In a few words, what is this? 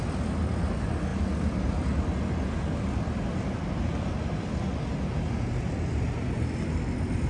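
outdoor ambience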